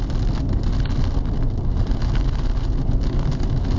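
Steady road and engine rumble inside a car driving through a storm, with wind noise and rain spattering on the windshield.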